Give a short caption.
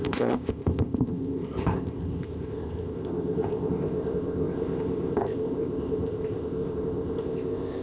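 Steady engine hum.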